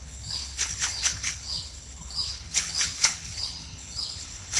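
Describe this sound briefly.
Water splashing and dripping as a wet net fish trap is hauled from the canal and shaken out over a foam box, with small fish and shrimp flapping and rattling in the net and box.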